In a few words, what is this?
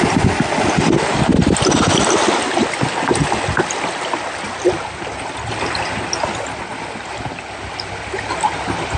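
floodwater splash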